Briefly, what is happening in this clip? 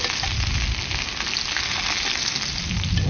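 Garlic and eggplant frying in oil in an oval cast-iron skillet, with clicks and knocks as the pieces are turned with metal tongs.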